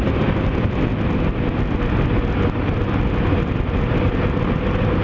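Yamaha XT 660 single-cylinder motorcycle engine running at a steady cruising speed, its tone holding and sinking slightly, under a steady rush of wind and road noise on the helmet microphone.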